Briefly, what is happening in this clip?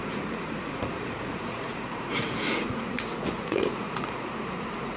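Soft crinkling of a clear plastic bag and small clicks as solder wire is taken out and handled, over a steady faint hum.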